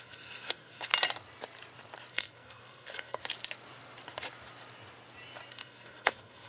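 Foam board crackling and snapping in short, irregular clicks as it is bent and broken along its scored lines, with the loudest cracks about a second in.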